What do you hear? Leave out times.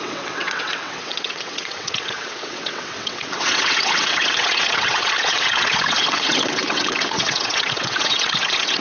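Prawn vadas deep-frying in a wide aluminium kadai of hot oil: a steady sizzle with fine crackling.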